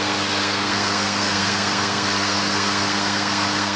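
New Honda HRN216 lawn mower's Honda GCV170 single-cylinder four-stroke engine running steadily at constant speed on its first break-in run, running super smooth.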